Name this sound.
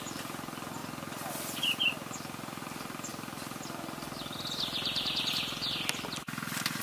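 outdoor ambience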